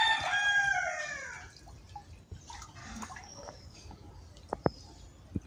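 A rooster crowing once: one call of about two seconds with a clear pitch that drops at the end.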